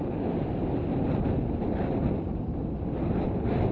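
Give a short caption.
Steady low rumble of wind buffeting the microphone of a selfie-stick camera, from the airflow of a tandem paraglider in flight.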